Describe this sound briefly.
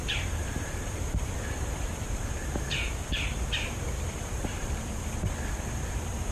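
A songbird calling.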